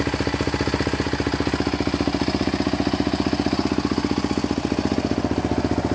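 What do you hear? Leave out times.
2006 Yamaha Raptor 700R's single-cylinder four-stroke engine idling steadily.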